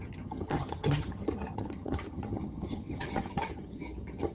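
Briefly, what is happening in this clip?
Irregular clicks, taps and scrapes of hands working a rubber water hose and its clamp into a coffee maker's plastic housing.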